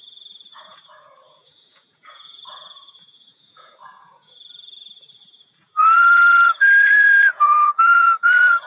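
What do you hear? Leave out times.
A person whistling close by in short clear notes, in three bouts of about six or seven notes each.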